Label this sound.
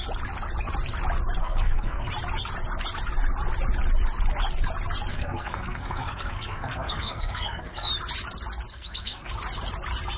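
birdbath fountain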